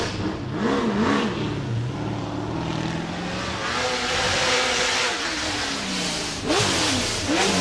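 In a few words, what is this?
race car engine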